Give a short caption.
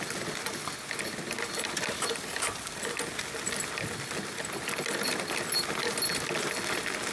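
Single-dog sacco cart rattling and its wheels running over a sandy dirt road as the dog pulls it.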